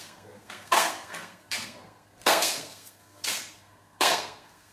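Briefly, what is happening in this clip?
Hands clapping out a clapping game.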